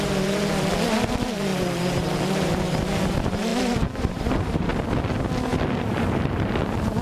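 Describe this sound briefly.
Multirotor drone's motors and propellers buzzing steadily, heard from the aircraft itself.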